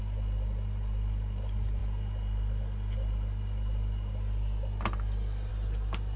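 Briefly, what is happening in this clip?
Steady low electrical hum of running fish-room equipment, its level wobbling slowly and evenly.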